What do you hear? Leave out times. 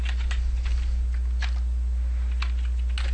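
Keystrokes on a computer keyboard in short, irregular runs of clicks, over a steady low hum.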